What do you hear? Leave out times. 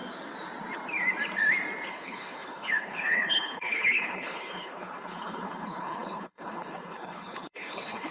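Wild birds singing in several bursts of short, quick phrases over a steady background hiss.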